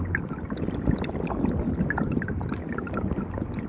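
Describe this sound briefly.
Underwater stream ambience picked up by a submerged camera.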